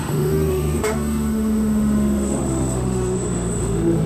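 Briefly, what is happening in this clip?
Semi truck's diesel engine pulling a heavy oversize lowboy load, growing louder as it passes close by and easing off as it moves away.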